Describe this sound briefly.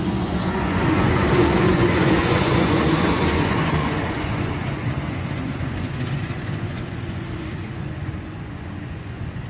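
A passenger train hauled by a CC 201 diesel-electric locomotive runs slowly alongside the platform with a steady rumble.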